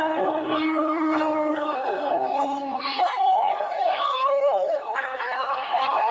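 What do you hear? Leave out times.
A recording of dogs howling in chorus, played through a JBL Flip 4 portable speaker: many overlapping howls that rise and fall in pitch.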